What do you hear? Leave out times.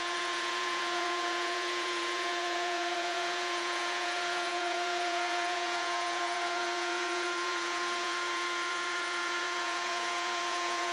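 Plunge router with a quarter-inch straight bit running at full speed, a steady whine as it is pushed along a straight edge cutting a groove in a wooden board.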